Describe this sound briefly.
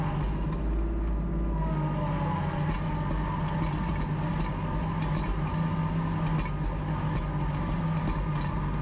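Kubota L2501 tractor's three-cylinder diesel engine running steadily under load while pulling a disc harrow through overgrown ground.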